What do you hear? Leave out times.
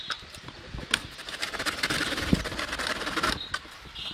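A small hand saw cutting a rusty steel number-plate bracket.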